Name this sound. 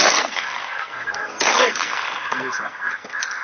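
shotgun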